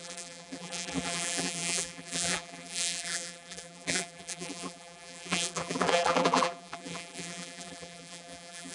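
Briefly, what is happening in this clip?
Paper study notes being torn up by hand: a series of irregular rips, some quick and some drawn out.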